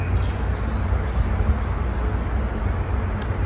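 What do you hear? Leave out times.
Outdoor river ambience: a steady low rush of flowing water, with a small bird chirping short high notes over and over.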